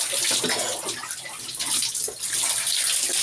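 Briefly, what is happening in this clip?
Soft rubbing of soapy hair.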